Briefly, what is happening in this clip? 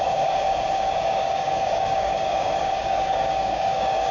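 Hair dryer running steadily, a constant whine over the rush of air, blowing hot air onto a phone frame to make freshly applied double-sided tape stickier.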